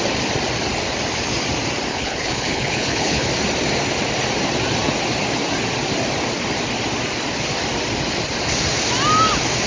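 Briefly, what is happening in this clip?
Small waves washing onto a sandy shore with steady wind noise on the microphone: an even, unbroken hiss of surf and wind.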